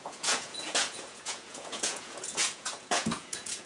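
A pet dog stirring close by, with short scratchy rustles and clicks and a dull thump near the end.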